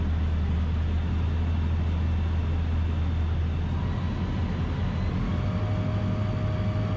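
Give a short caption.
Steady drone of a DynAero MCR01 ultralight's engine and propeller, heard inside the cockpit in flight.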